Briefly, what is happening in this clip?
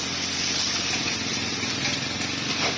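Mitsubishi mini excavator's small diesel engine running steadily while its bucket digs and scrapes the dirt, with scattered short knocks. A motorbike passes late on.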